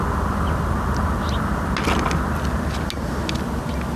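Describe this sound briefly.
Diesel freight locomotives, a green EMD SD60M among them, rumbling steadily as the train moves through the yard.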